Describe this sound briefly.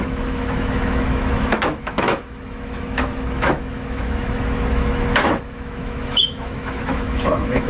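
Plastic milk crates knocking and clattering as they are lifted, set down and stacked, a dozen or so short knocks over a steady low hum.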